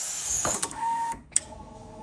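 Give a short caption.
CNC upholstery sewing machine stitching a quilted hexagon pattern into seat material: a fast, even needle rhythm over a low hum and a steady high hiss.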